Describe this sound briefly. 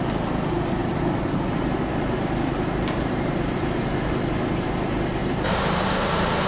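Grillo Climber 7.13 ride-on mower's engine running steadily as the mower drives across the grass.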